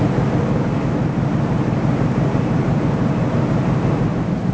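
Steady low drone of a whaling factory ship's onboard machinery.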